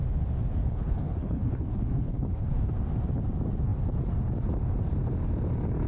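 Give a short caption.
Steady wind buffeting the microphone over the low rumble of a moving car.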